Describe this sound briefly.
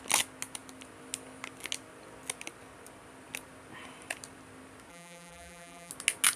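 Sealed peel-off lid being worked loose and pulled back from a plastic dipping-sauce cup.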